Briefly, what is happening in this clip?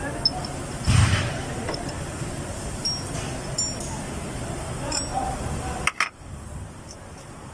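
Scattered clicks and knocks of hand tools on metal as a power steering pump is being worked loose from an engine.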